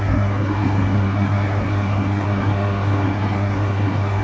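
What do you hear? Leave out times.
Steady low hum and hiss of background room noise.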